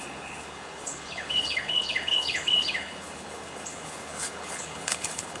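A songbird singing a short two-part phrase, a falling note and a level one, repeated about five times in quick succession over a quiet outdoor background. A few faint high ticks follow near the end.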